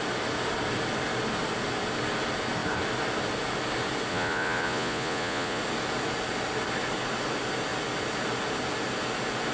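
Constant high-pitched whine at the circuit's 8.75 kHz pulse frequency, from the pulse-driven transformer and bifilar coil of a water fuel cell electrolysis circuit, over a steady rushing noise.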